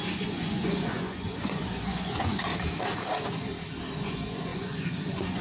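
Hands handling a cardboard model-kit box and paper, with a few light knocks and taps about two and a half seconds in, over a steady low hum.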